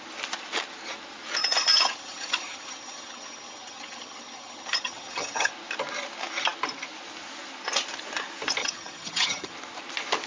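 Scattered metallic clinks and clatter as a caster wheel's metal mounting plate is handled and held up against the underside of a tracked machine's steel frame, loudest in a cluster about one and a half seconds in.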